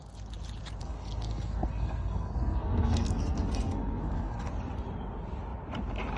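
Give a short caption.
Light clinks, clicks and rustling of camp cooking gear being handled.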